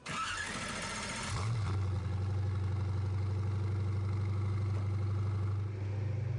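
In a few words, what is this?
car engine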